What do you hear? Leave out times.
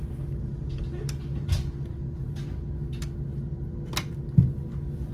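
Scattered clicks and knocks of a push-button desk phone being handled as its keys are pressed and the handset is picked up.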